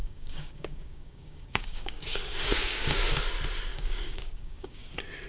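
Paper being handled: a few sharp clicks, then a long rustle and slide of the drawing sheet being moved, lasting about two and a half seconds.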